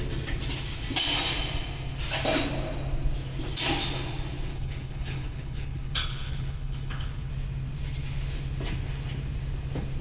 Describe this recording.
two maintenance workers fixing a broken pipe, discussing their work, one of them heard of hearing, not saying much, the other talking a bit gibberish and cursing